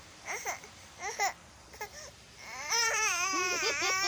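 Baby vocalizing: a few short babbling cries, then, about two and a half seconds in, breaking into a long wavering crying wail.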